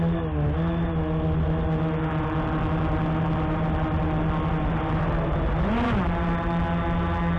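Brushless motors and propellers of a Bayangtoys X16 quadcopter heard through its onboard camera: a loud, steady whine that briefly rises and falls in pitch about six seconds in.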